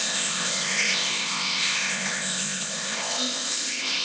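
Small two-stroke engine of a 1/5-scale gas RC buggy, a modified 30.5cc motor, running hard at high throttle, its pitch wavering and climbing somewhat about three seconds in.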